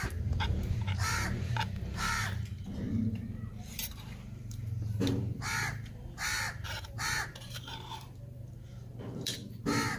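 Crows cawing, a string of short harsh caws about a second apart with a lull in the middle. A single sharp click sounds near the end.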